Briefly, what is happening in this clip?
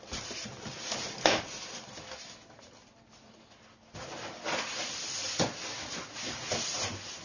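Unpacking noise: rustling and handling of packaging.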